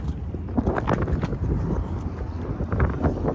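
Wind buffeting the phone's microphone with a steady low rumble, with indistinct voices of people nearby breaking through now and then.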